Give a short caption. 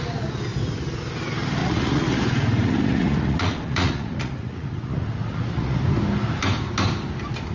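Slide-hammer dent puller clanking as its sliding weight is slammed against the stop to pull a dent out of an auto-rickshaw's rear body panel.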